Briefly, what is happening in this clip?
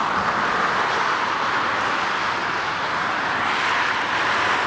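Ocean surf.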